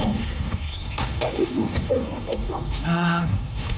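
Several people talking at a distance, with one voice calling out a single drawn-out note about three seconds in, over a steady high insect drone and a few sharp clicks.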